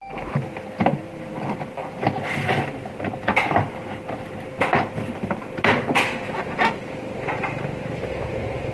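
Scattered knocks and clicks of a rice cooker's metal outer body being handled and fitted back onto its base, the loudest knock about five and a half seconds in, over a faint steady hum.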